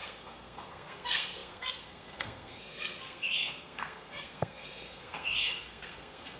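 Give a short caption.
Gouldian finches calling in a quick run of short chirps.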